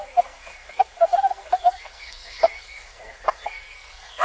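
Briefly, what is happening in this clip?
Tom turkeys gobbling again and again, each gobble a short rattling burst, about ten in all.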